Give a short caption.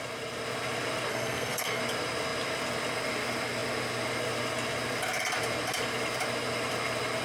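Bench drill press motor running with a steady hum while its bit drills into the steel edge of a motorcycle exhaust tip, with a few short harsh bursts as the bit bites into the metal.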